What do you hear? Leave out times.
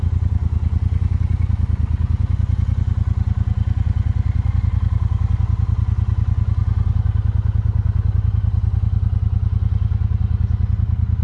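Triumph Bonneville Bobber Black's 1200 cc parallel-twin engine idling steadily at a low, even pitch, with no revving.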